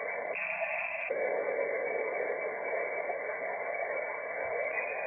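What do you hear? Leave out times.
Band noise hissing steadily from an mcHF HF SDR transceiver's speaker tuned to 20-metre sideband, with no readable station, the sign of very poor band conditions.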